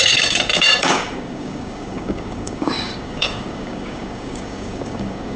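Kitchenware clinking against a steel cooking pot: a quick, loud clatter of sharp clinks for about a second, then two or three light clicks.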